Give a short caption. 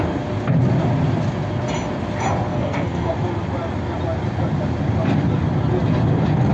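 Voices of a crowd of ferry passengers chattering over a steady low engine rumble.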